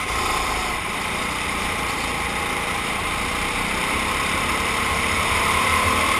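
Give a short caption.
Go-kart engine running hard through laps of an indoor track, its pitch climbing on the straights and falling away into the corners, heard from a helmet-mounted camera.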